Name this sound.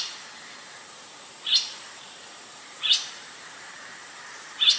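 bulbul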